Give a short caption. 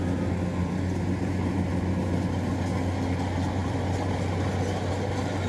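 Kubota DC-series rice combine harvester running steadily at close range, its diesel engine humming under the whir of the cutter and threshing gear as it harvests standing rice.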